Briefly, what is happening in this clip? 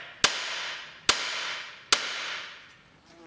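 Hammer blows on the steel front suspension.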